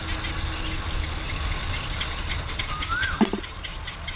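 Insects chirring steadily at a high pitch, one of the two tones pulsing rapidly. A single sharp click cuts across it about three and a half seconds in.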